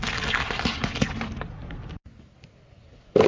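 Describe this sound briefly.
Eggshells cracking and crunching under a car tyre as it rolls over raw eggs: a dense run of small cracks that stops abruptly. After a short quiet stretch comes one loud sharp crack.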